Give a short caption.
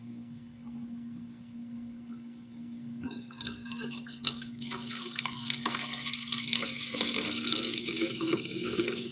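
Strained garlic-water solution pouring from a metal cup into a plastic spray bottle: a faint trickle and splash of liquid filling the bottle.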